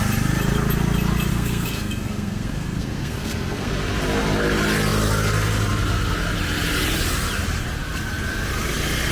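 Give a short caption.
Road traffic going by.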